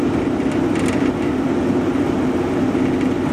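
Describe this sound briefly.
Steady road noise inside a car cruising at highway speed: tyres and engine make a constant low drone with a steady hum in it, and light ticks and rattles come and go.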